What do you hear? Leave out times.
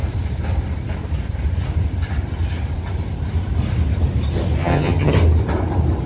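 Indian Railways covered goods wagons rolling past close by: a steady low rumble of the bogies with a constant run of clicks as the wheels cross rail joints.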